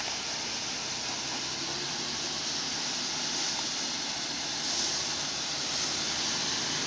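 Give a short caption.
Paddy thresher running under load as rice straw is fed into it: a steady, dense mechanical noise of the threshing drum and fans over a low engine hum.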